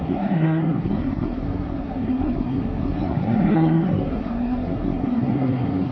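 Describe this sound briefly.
Bentley Bentayga SUV engine pulling hard up a sand dune.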